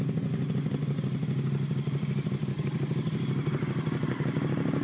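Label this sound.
motorcycle exhaust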